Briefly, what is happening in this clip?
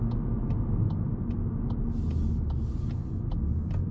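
Cabin sound of a 2024 Volkswagen Golf's 1.5 TSI four-cylinder petrol engine and tyres while driving: a steady low rumble whose engine note shifts slightly up and down.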